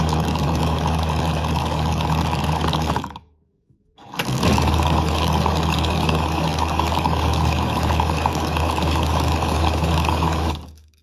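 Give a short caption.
Plastic clicks and knocks as toy figures are handled and the toy washing machine's door is worked.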